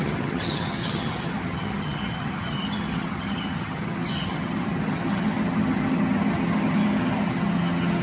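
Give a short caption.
Outdoor ambience.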